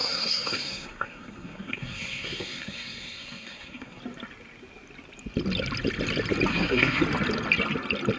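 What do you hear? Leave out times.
Scuba diver breathing through a regulator underwater.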